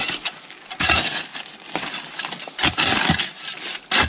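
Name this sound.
digging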